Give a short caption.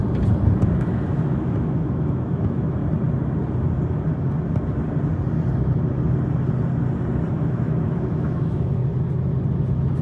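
Steady drone of a car's engine and tyre noise heard from inside the cabin while it drives along the highway.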